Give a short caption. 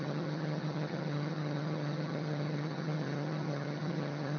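Turbocharged 3.5-litre Honda V6 running.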